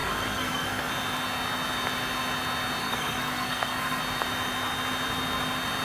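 Steady drone of a Cessna's piston engine and propeller heard inside the cockpit, throttled back for a low-power descent on final approach.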